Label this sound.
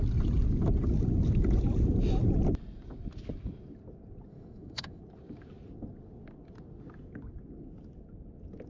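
wind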